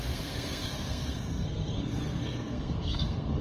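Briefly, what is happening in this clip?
Steady low hum and rumble of a Sydney Trains Waratah electric train at the platform.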